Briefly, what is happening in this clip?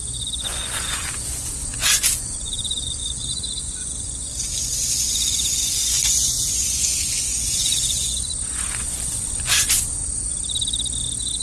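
Insects chirping in a steady, pulsing trill, with occasional sharp clicks and knocks.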